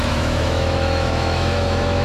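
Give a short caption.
Off-road utility vehicle engine running under varying throttle.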